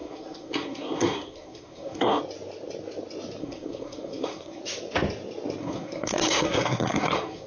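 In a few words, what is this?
simmering pot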